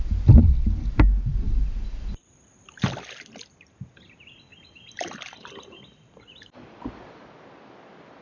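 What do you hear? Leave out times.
A hooked largemouth bass splashing at the surface as it is grabbed by hand beside a plastic kayak.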